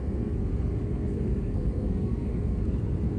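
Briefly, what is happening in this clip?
Cabin noise inside an Airbus A320-232: a steady roar from its IAE V2500 engines and the airflow.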